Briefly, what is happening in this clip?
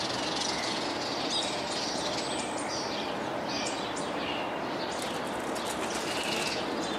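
Outdoor street ambience: birds chirping in short, repeated high notes over a steady background hum.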